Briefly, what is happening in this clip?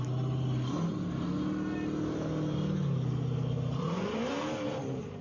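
Ultra4 rock-racing buggy engine revving hard in repeated bursts as it crawls over boulders, its pitch climbing and falling again and again.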